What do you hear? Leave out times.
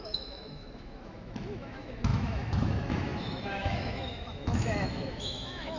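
Basketball game sounds in a reverberant sports hall: the ball bouncing on the court, short high squeaks of shoes on the floor, and players' and spectators' voices calling out.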